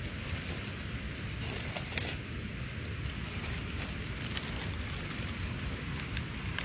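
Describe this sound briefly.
A steady, high-pitched insect drone with a faint regular pulse, over a low rumble.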